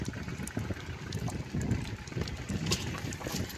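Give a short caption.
Wind buffeting the microphone on a small wooden boat at sea, with choppy waves splashing and slapping against the hull and small water splashes from the longline being hauled in.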